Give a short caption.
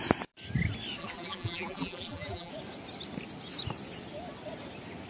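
Birds chirping faintly in many short calls, some high and some lower, over a quiet rural background.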